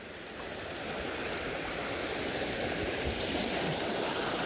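Small sea waves washing onto the shore, swelling to their loudest about four seconds in.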